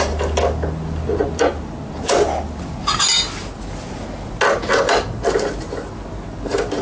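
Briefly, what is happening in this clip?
Hand tool and steel parts clinking as a motorcycle exhaust hanger bracket is loosely bolted to the frame with a hex key: scattered light ticks and clicks.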